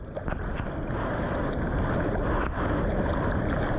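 Seawater sloshing and splashing against a surfboard and an action camera held at the surface, with wind buffeting the microphone, steady throughout.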